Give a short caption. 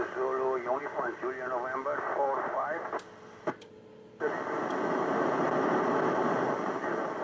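Amateur FM radio reception of the International Space Station's onboard FM repeater during a pile-up: several stations' voices come through over one another, thin and too garbled to follow, with hiss.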